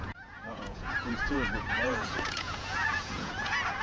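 Large flock of geese calling overhead: a dense, continuous chorus of many overlapping honks and yelps. It drops out for a moment just after the start, then builds back up.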